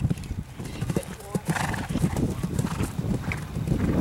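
A horse's hoofbeats: a quick, irregular run of thuds, with a brief voice-like call about halfway through.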